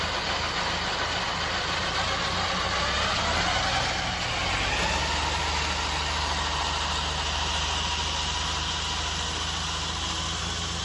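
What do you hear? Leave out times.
Tractor engine running steadily while driving a New Holland rotary disc mower that is cutting alfalfa.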